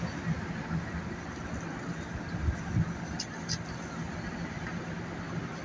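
City street traffic: cars driving past close by over a steady engine hum, with a few short sharp clicks midway through.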